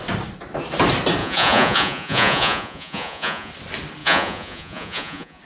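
A wooden barn door being opened and handled, with several knocks, bangs and scrapes in the first half, then quieter rustling.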